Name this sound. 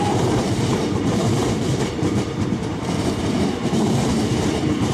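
electric train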